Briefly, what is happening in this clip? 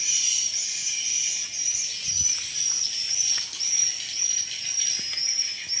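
Steady, high-pitched chorus of insects in tropical vegetation, shimmering without a break.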